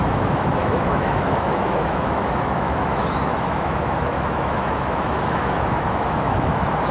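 Steady rushing outdoor noise at an even level, with a few faint bird chirps above it.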